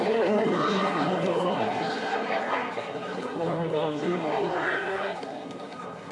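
Many overlapping voices chattering and calling out, with no single speaker standing out; it gets a little quieter near the end.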